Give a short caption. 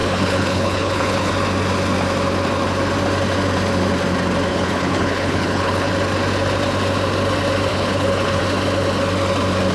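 Belarus 510 tractor's diesel engine running steadily under load, driving a wheat thresher, with the thresher's drum and blower turning along with it. The sound is a loud, even hum that holds a constant pitch throughout.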